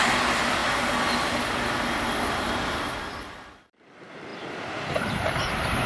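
Rushing wheel-and-rail noise of a passing train, dying away to near silence about four seconds in, then rising again as another train approaches.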